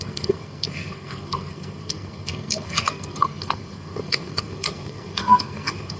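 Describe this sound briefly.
Wet baked clay being bitten and chewed close to the microphone: irregular sharp crunches and crackles, some much louder than others.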